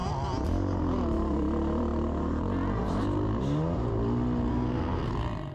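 Motocross bike engine heard close up from the rider's helmet camera, revving up and down through a dirt-track corner, its pitch rising and falling several times. The sound drops off abruptly near the end.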